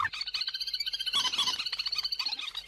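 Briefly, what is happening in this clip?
Bird-trapping lure recording of cuốc biển, a Vietnamese rail of rice paddies, calling.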